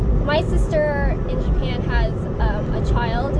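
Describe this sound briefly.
Steady low rumble of a car driving, engine and tyre noise heard from inside the cabin, with voices talking on and off over it.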